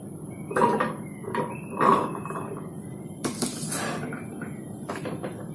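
Pomegranate seeds dropped by the handful into the plastic jar of an Usha food processor, landing in several short, irregular rattling bursts.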